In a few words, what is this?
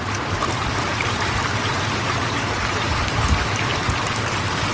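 stream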